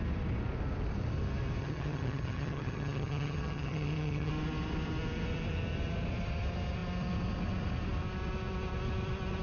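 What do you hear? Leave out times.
Racing kart engine revving up and dropping back again and again as the kart accelerates out of corners and slows into the next, heard from onboard over a steady low rumble.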